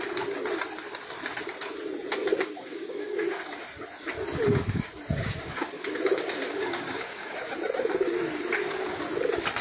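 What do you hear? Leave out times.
Domestic pigeons cooing continuously, several birds overlapping.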